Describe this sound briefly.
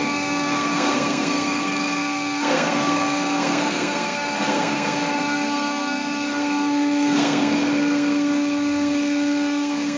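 Delta TP 750/500 surface grinder running: a steady whine made of several tones over a background rush of machine noise.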